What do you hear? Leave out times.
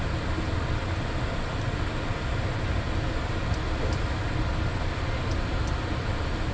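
Steady cockpit noise of a Cessna Citation Bravo taxiing: its twin turbofan engines running at low power under a constant low rumble.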